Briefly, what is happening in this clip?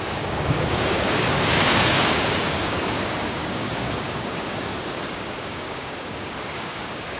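Ocean surf.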